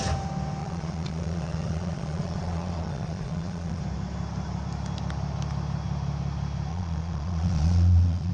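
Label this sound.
diesel engine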